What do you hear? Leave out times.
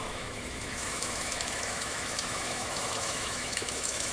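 Outdoor shower head running, its spray pouring over a man's head and shoulders.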